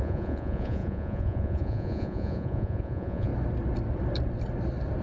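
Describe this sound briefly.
Steady low rumble of a car, heard from inside its cabin, with a few faint clicks over it.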